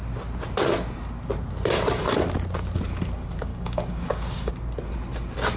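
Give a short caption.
Cardboard packaging being handled and pulled apart.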